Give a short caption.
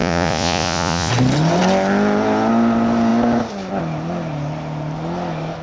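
Rally car engines at full throttle on a gravel stage.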